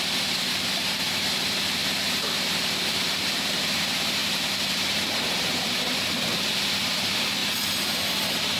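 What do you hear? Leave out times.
Sawmill machinery running: a Kikukawa twin band saw and its roller conveyors make a loud, steady din.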